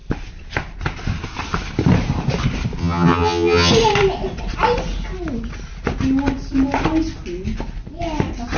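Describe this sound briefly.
Cardboard packaging and paper leaflets being handled and shuffled, with clicks and rustles throughout, while a child's voice babbles in the background.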